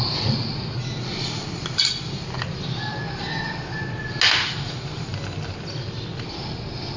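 Two sharp clinks of a metal food can knocking against a ceramic plate, one about two seconds in and a louder one halfway through.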